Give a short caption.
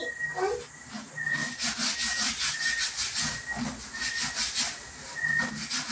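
Wet clothes being scrubbed by hand in a plastic bucket.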